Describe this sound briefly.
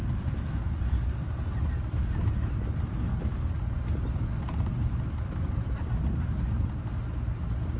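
Cabin noise of a 2011 VDL Bova Futura coach on the move: a steady low drone of engine and road rumble, with tyre noise over it.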